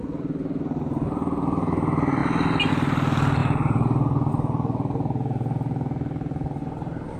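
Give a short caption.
A motor vehicle passes along the highway.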